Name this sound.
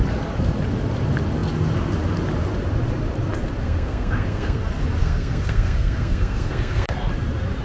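street traffic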